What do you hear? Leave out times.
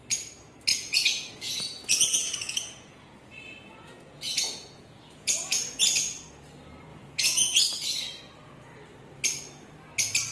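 Caged lovebirds calling: many short, sharp, high-pitched chirps and shrieks.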